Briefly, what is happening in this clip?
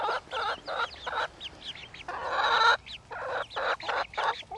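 Hens clucking and squawking.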